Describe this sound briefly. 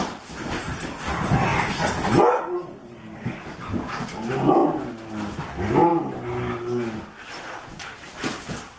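Huskies and a Great Pyrenees cross playing rough.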